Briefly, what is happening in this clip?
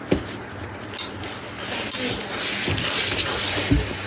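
Hose-fed industrial steam iron pressing a seam: two sharp clicks.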